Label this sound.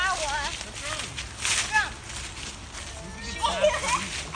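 children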